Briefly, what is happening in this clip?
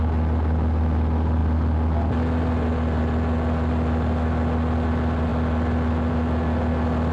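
Seagrave Squirt fire truck's engine running steadily, driving the hydraulics as the boom is worked from its joystick control, with a steady low hum and a constant higher tone over it.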